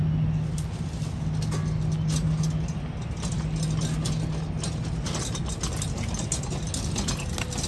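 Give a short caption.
Small motor of a yard power tool running steadily at a constant pitch.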